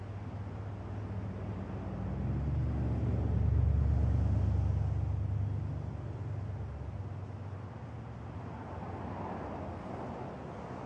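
Low engine rumble of a passing motor vehicle, swelling to its loudest about three to five seconds in and then fading, over steady outdoor wind noise.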